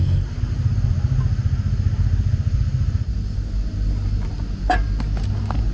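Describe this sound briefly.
Portable butane cassette stove burning under a pan with a steady low rumble.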